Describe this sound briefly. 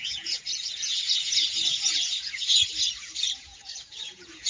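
A flock of small birds at their holes in a mud-brick wall, chirping and chattering nonstop with many calls overlapping.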